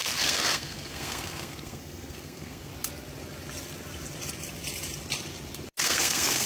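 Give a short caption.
A Komodo dragon swallowing a whole goat among dry grass and brush.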